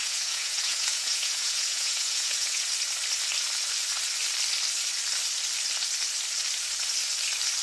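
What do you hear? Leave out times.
Tortillas dipped in red chile sauce frying in olive oil in a nonstick skillet: a steady sizzle with fine crackling.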